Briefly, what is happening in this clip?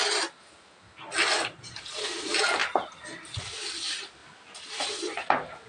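Streams of milk squirting from a water buffalo's teats into a steel bucket during hand milking.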